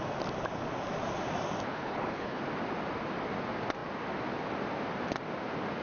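Steady rushing of a flowing river, with a few light clicks about three and a half and five and a half seconds in.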